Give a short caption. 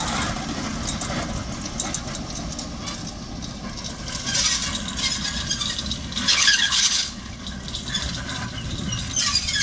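Class 08 diesel shunter's English Electric six-cylinder engine running steadily as it hauls brake vans away.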